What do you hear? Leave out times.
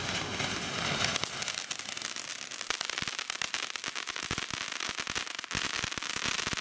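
Cutting Edge "Picture Perfect" ground fountain firework spraying.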